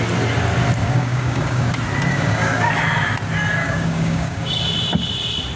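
Pitched animal calls, one about two to three seconds in and a higher one about five seconds in, over a steady low hum.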